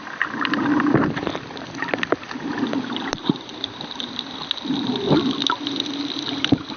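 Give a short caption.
Muffled underwater sound from a camera held below the surface: a steady low watery rumble with faint crackling and a few sharp clicks.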